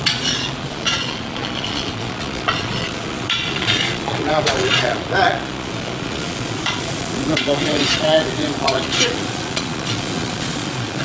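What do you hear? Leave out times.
Diced onions and minced garlic frying in butter in a pan, sizzling while a utensil stirs them, with frequent sharp clicks of the utensil against the pan. A steady low hum runs underneath.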